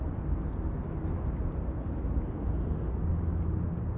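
Outdoor city ambience: a steady low rumble of background noise with no distinct events.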